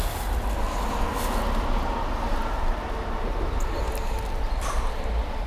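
Wind buffeting the microphone: a loud, low, fluttering rumble, with a faint steady hum behind it and a couple of light clicks about three and a half and four and a half seconds in.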